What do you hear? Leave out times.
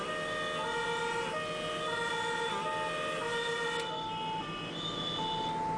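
German two-tone fire-engine sirens (Martinshorn) sounding.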